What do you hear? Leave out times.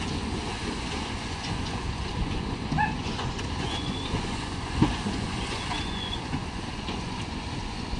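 Cattle jumping from a wooden cattle barge into river water and splashing as they swim off, over a steady rumbling noise.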